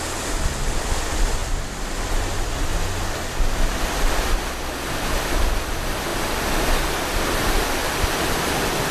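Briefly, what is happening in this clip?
Steady rush of falling water from a waterfall.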